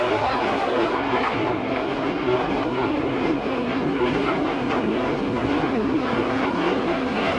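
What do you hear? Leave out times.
F-16 fighter jet's F100 turbofan passing low overhead: a loud, steady jet roar whose pitch slowly falls as the aircraft goes by and moves away.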